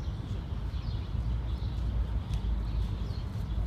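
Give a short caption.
Small birds chirping on and off over a low steady rumble, with scattered footsteps crunching on gravel.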